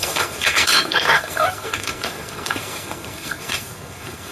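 Light metallic clicks and knocks of a turning gouge and its sharpening jig being handled and set, bunched about a second in, with scattered ticks after and one sharper tick near the end.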